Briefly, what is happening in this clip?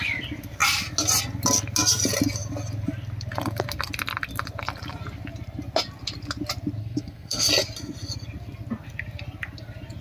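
Metal kitchenware clinking and scraping: a wire strainer scooping boiled taro flowers out of a wok and knocking against a stainless steel colander.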